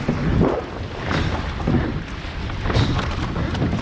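Wind buffeting the microphone over water rushing and splashing along a rowed surf boat's hull, swelling and easing in repeated surges.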